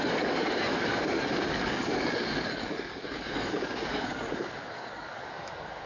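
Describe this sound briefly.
New Jersey Transit passenger train, a PL42AC diesel locomotive hauling coaches, passing close by at speed with loud engine, wheel and rail noise.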